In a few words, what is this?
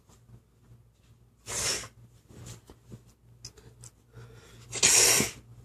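noise burst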